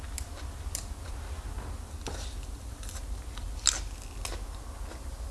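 Crisp magnolia petals crunching and crackling close to the microphone, with scattered sharp clicks, over a steady low hum.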